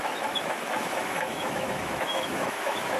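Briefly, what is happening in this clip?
Shantui DH17C2 crawler bulldozer pushing sand, its diesel engine running and its steel track chains clattering in a steady, dense rattle.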